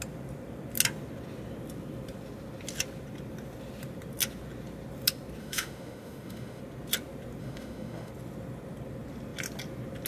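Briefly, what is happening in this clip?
Scattered small clicks and taps, about a dozen, from fingers working at the vacuum tube and its loose socket inside a Golden Age Premier GA-8000 tube condenser microphone, over a faint steady hum.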